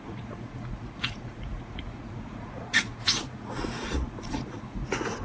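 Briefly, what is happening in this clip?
A person chewing and slurping saucy spaghetti.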